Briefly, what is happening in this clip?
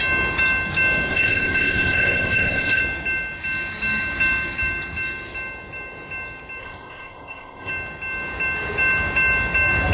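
Freight train boxcars and autorack cars rolling past.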